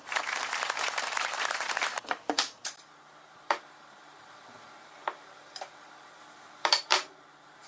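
A knife scraping and scooping whipped cream for about two seconds, then several sharp clinks and taps of the metal knife against the bowl and board as the cream is spread onto a chocolate cake layer, two of them close together near the end.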